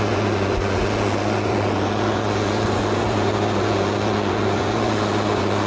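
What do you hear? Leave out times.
Tractor diesel engine running steadily under load as it pulls a plough through the soil, a constant low hum that holds its pitch.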